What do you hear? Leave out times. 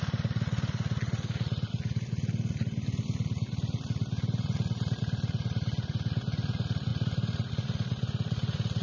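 Small quad bike (ATV) engine running steadily.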